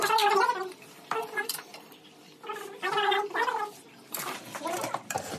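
Metal spoon clinking and scraping against a stainless steel bowl while stirring a chopped chickpea and vegetable mix, with short sharp ticks scattered through. A person's voice is heard twice, briefly at the start and again about three seconds in.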